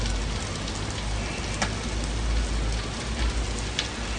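Fish patties and green asparagus sizzling on a grill: a steady crackling hiss over a low hum, with a couple of sharp pops, one a little under two seconds in and one near the end.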